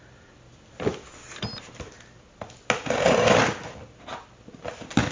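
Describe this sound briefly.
Scissors slitting the packing tape on a cardboard shipping box, with scraping and cardboard rustling in a few separate bursts.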